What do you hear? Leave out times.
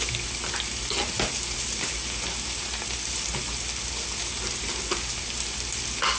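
Oil sizzling gently in a nonstick frying pan around ginger and scallions, with a couple of sharp clicks. The pan is cooking on the stove's leftover heat with the burner turned off.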